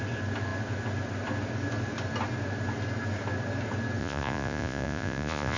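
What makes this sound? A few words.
spatula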